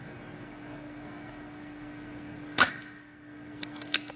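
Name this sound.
desoldering pump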